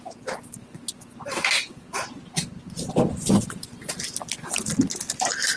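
A puppy chewing and playing with a bone: scattered small clicks and scuffles with a few short noisy bursts, the strongest about one and a half seconds in.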